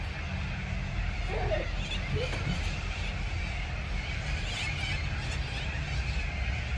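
Outdoor ambience: a steady low rumble with faint high chirps, and two brief faint calls about one and a half and two and a half seconds in.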